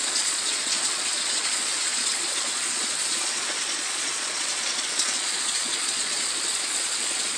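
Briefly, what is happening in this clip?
Heavy rain falling steadily during a hailstorm.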